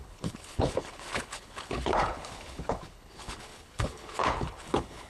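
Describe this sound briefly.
Wood being struck over and over: a dozen or so sharp, irregular knocks and chops.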